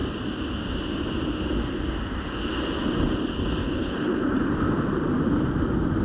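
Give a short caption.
Steady wind rushing over a camera's microphone during flight under a parachute canopy.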